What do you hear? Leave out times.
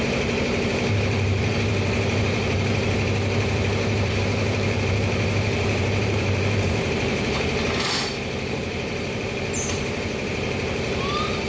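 Steady machinery running in a tyre shop.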